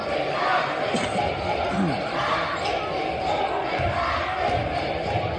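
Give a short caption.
A basketball being dribbled on a hardwood gym floor during play, with repeated bounces over the continuous murmur and calls of a crowd in the bleachers.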